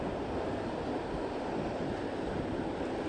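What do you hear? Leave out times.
Ocean surf breaking and rushing, with wind buffeting the microphone.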